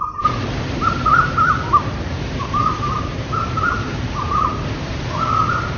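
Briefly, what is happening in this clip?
Steady rush of a waterfall.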